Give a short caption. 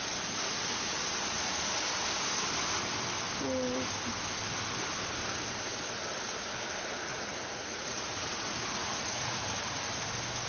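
Heavy rain pouring down steadily in a storm, a continuous hiss of water hitting surfaces.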